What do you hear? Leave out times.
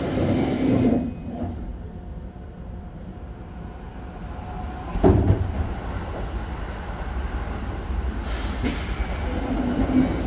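Keikyu 1500-series commuter train running, heard from inside the car: a steady rumble of wheels on rail.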